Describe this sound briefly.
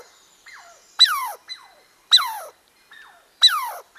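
Palm squirrel's repeated chirping alarm call.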